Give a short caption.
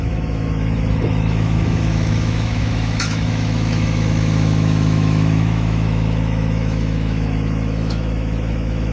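Yanmar VIO12 mini excavator's small diesel engine running steadily while the boom, arm and bucket are worked, the note swelling a little under hydraulic load. A few sharp metallic knocks come through.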